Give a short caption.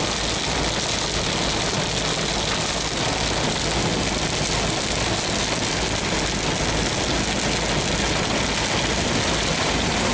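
Steady rain and road noise heard inside a moving car's cabin: rain on the windscreen and body, tyres on the wet road, and the engine running underneath.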